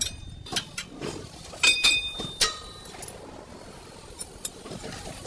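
Metal clinks and knocks of tools and parts on a bus wheel's brake assembly, with two loud ringing metal strikes about two and two and a half seconds in.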